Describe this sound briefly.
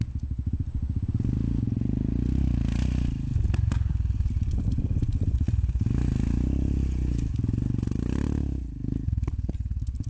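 Yamaha XTZ Ténéré's 660 cc single-cylinder engine revving and running hard as the bike circles and slides on loose dirt, with dirt and gravel crunching and crackling under the tyres.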